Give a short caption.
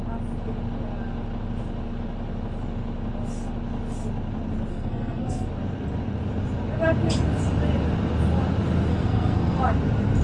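Mercedes-Benz Citaro C2 K city bus heard from inside.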